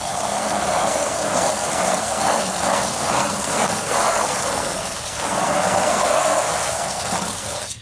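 Garden hose spraying water against vinyl siding, a thumb over its open end giving a steady hiss and splatter that swells and dips. It cuts off suddenly near the end.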